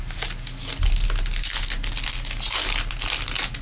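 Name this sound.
card pack wrapper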